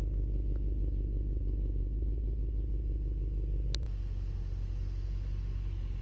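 Ram Power Wagon pickup's V8 engine idling close to the exhaust, a steady low rumble. About four seconds in there is a click, and the idle carries on a little quieter and steadier.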